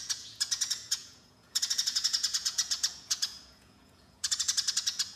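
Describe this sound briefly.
Eurasian tree sparrow giving its rolling, fighting-style chatter.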